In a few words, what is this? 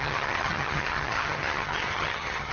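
applause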